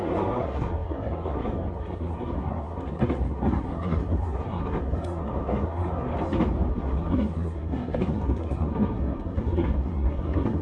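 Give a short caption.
Cabin running noise of a JR West 273 series limited express electric train at speed: a steady low rumble with irregular clicks as the wheels pass rail joints.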